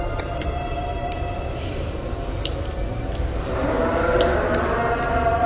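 Metal spoon stirring whipped coffee into milk in a drinking glass, knocking against the glass in scattered light clicks.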